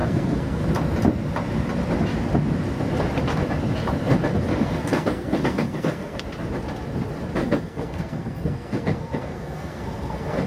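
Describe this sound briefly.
Tokyo Metro 05 series commuter train running between stations, heard from inside the car: a steady rumble of wheels on rail with scattered clicks as the wheels pass over rail joints.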